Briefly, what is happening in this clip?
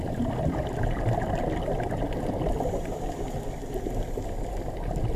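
Underwater sound picked up by a GoPro Hero3 camera.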